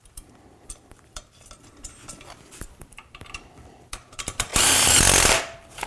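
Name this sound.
cordless drill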